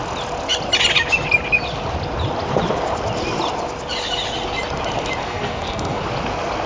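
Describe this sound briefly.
Bush ambience with birds calling.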